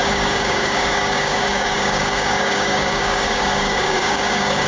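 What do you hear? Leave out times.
Electric motor of a wet stone-cutting saw running steadily with no stone in the cut: an even hum and hiss.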